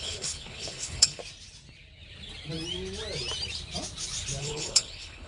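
Several caged small birds chirping and twittering in short, quick high notes. Two sharp clicks stand out, about a second in and again about four and a half seconds in.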